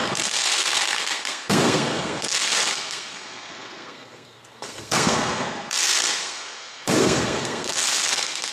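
Two Starget A8147 'Big Single Shock' single-shot firework tubes going off one after the other. Each fires with a sharp report, then bursts overhead about two seconds later with a bang followed by a hissing, crackling spray of white stars that fades out.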